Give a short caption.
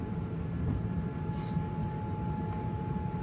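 Cabin noise inside a Boeing 787-9 airliner: a steady rumble of engines and airflow with a constant high whine over it.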